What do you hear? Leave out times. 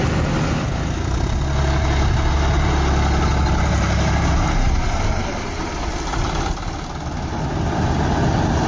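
Tractor-driven paddy combine harvester (Standard TSC 513 on a John Deere 5310) running steadily under load: diesel engine and threshing machinery together. The sound shifts in level a few times.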